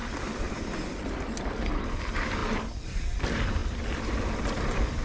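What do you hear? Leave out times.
Trek Fuel EX 8 full-suspension mountain bike riding a dirt trail: steady wind rush on the microphone and tyre rumble, with occasional sharp clicks and knocks from the bike.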